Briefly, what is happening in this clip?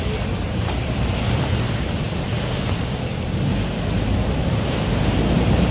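Khlong Saen Saep canal express boats passing close by: a steady low diesel engine rumble over loud rushing, churning wake water.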